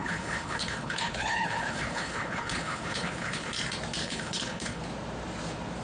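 Aerosol spray paint can being shaken, its mixing ball rattling in a quick run of sharp clicks about two to four and a half seconds in. Chirping is heard over the first second or two.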